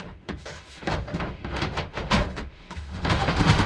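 Metal RV furnace housing being handled and pushed into its cabinet opening: an irregular run of sharp clicks, knocks and scrapes, busiest near the end.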